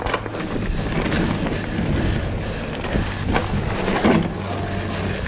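Mountain bike riding fast down a dirt singletrack: steady wind rush on the microphone and tyre noise, with sharp knocks and rattles from the bike over bumps, the loudest about four seconds in.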